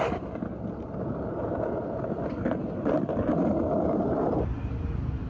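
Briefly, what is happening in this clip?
Skateboard wheels rolling on skatepark concrete, broken by about eight sharp clacks of the board hitting the ground.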